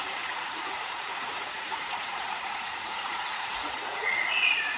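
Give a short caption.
River water rushing steadily over shallow rapids, with a few short bird calls now and then.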